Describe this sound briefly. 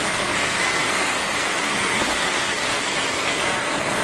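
Höfler Rapid 1500 CNC gear grinder running: the grinding wheel works the teeth of a large gear under a flood of coolant, giving a steady, loud rushing noise.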